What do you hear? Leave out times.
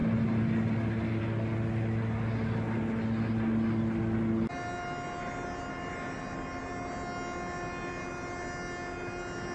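The MSC Opera cruise ship's horn blaring one long, deep, steady warning blast as the ship rams a moored river cruise boat.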